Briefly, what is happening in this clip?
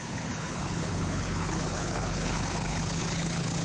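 Steady low rumbling background noise with a few faint clicks.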